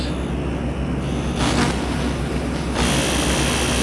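Stylus scratching faintly on a tablet screen as a word is handwritten, in a couple of stretches in the second half, over a steady low electrical hum.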